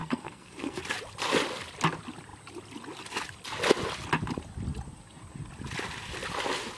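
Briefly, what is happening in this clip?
Muddy water being bailed out of a shallow ditch with a plastic bucket: repeated scooping splashes and poured water sloshing out onto the bank.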